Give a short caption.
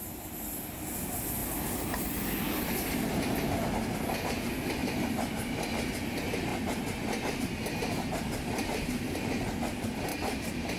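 Electric-hauled Indian Railways express train of LHB chair-car coaches passing close along a station platform.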